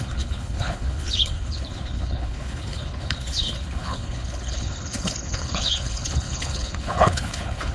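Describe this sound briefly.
A horse walking on arena sand, its hoofbeats soft and uneven.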